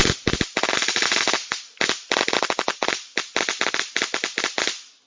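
Vipertek VTS-880 mini stun gun arcing across its electrodes: a rapid, sharp crackle of sparks, fired in a few bursts with short breaks, stopping near the end.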